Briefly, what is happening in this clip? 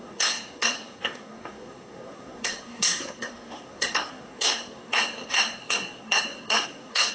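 Metal spoon clinking and tapping against a dish while a soft cheese stuffing is scooped out and spooned into a chicken breast.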